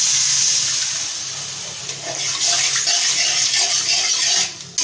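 Dal water poured from a bowl into a metal pan of fried spice paste, a steady splashing pour, then a spatula stirring and scraping through the thin curry in short repeated strokes from about two seconds in.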